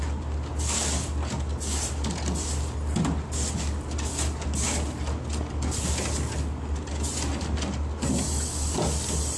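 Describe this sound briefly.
Water spraying from a garden hose pistol-grip nozzle.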